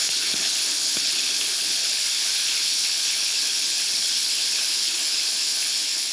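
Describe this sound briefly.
ToolMania Cut 60 plasma cutter's torch cutting a 3 mm aluminium plate at 35 amps with about 5 bar of air: a loud, steady hiss.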